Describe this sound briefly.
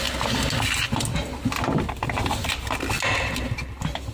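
Irregular small clicks, knocks and scraping as hands handle a plastic electrical connection box and a thick rubber-sheathed power cable, pushing them into place.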